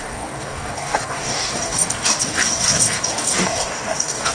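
Dog whimpering faintly, with a few short soft sounds scattered through.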